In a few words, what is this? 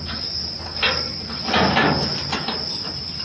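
chain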